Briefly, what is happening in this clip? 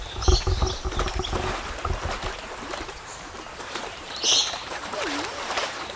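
Outdoor ambience with a few short, high bird chirps.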